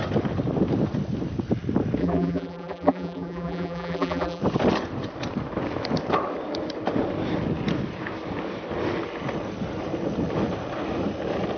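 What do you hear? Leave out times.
Mountain bike rolling along a dry dirt singletrack: tyre noise on the dirt with scattered clicks and rattles from the bike, mixed with wind buffeting the microphone.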